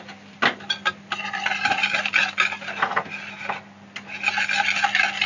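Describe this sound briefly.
Wire balloon whisk beating oil into a mixture of eggs and sugar in a mixing bowl, its wires scraping and clinking on the bowl. It opens with a sharp knock and a few separate clinks.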